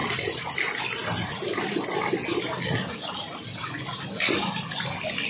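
Water splashing and churning as catfish crowd and thrash at the surface of a concrete pond for thrown feed, with one sharper splash a little under four and a half seconds in.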